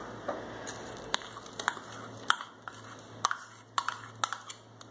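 Steel spoon clinking and scraping against a stainless steel bowl as mashed banana is spooned out into cake batter: about a dozen sharp, irregular clinks.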